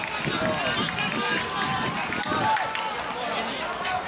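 Players and people on the touchline shouting and calling out across an outdoor rugby pitch, with wind rumbling on the microphone. Two sharp knocks stand out about two and a half seconds in.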